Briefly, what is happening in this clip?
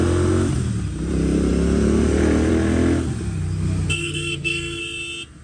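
Motorcycle engine breathing through a Red Rooster Performance aftermarket exhaust, revving up in pitch and dropping back several times while being ridden.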